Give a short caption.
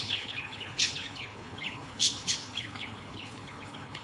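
Budgie feeding on a millet spray.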